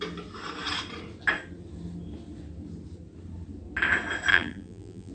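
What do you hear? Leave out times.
Ceramic dishes clinking and scraping on a tiled countertop as it is wiped down with a sponge.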